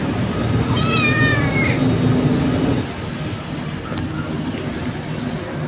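Stray kitten meowing once, about a second in: a single high call lasting about a second that drops in pitch at the end. Under it is a low rumble that fades about three seconds in.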